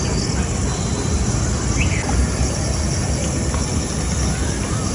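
Outdoor ambience after rain: a steady hiss with a low rumble underneath, and one short high chirp about two seconds in.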